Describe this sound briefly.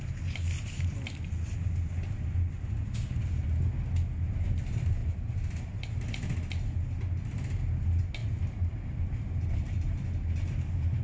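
Steady low rumble of a car in motion, heard from inside the cabin, with scattered small clicks and knocks.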